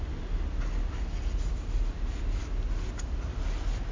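Hands rubbing and handling a textile-and-rubber basketball sneaker, a series of short scratchy rustles as the fingers press and slide over the upper and heel counter.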